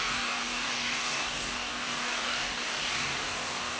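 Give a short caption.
Samsung Powerbot R7040 robot vacuum running in cleaning mode: a steady whirr from its suction fan with a constant low hum underneath.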